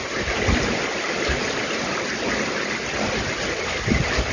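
Steady hiss of monsoon rain falling, with a few brief low buffets of wind on the microphone.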